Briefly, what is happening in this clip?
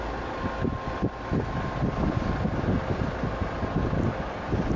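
Outdoor construction-site ambience: wind gusting on the microphone in irregular surges over a low, steady rumble of heavy machinery.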